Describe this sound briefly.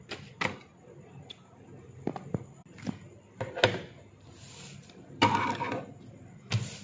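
Paper pages of a hand-drawn comic book being handled: scattered light clicks and taps with a few short rustles.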